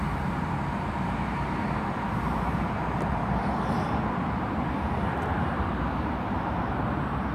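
Class 165 'Turbo' diesel multiple unit pulling out, its engines running with a steady rumble and a faint steady whine.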